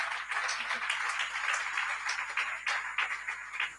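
Audience applauding: a dense patter of many hands clapping.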